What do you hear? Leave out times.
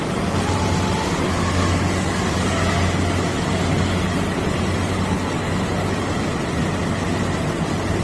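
Kubota DC-70 rice combine harvester running steadily as it cuts and threshes rice.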